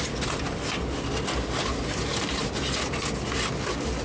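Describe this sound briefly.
Handling noise as a rotary-dial desk telephone and its papers are packed into a cardboard box: cardboard and paper rustling with scattered clicks and knocks, over a steady low hum.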